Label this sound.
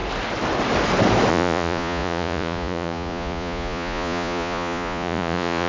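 sea waves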